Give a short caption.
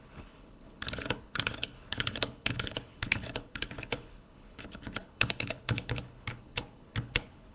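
Typing on a NovelKeys NK65 Entry mechanical keyboard fitted with stock Cherry MX Silent Black linear switches and PBT keycaps: quiet, damped keystrokes. A few isolated presses come first.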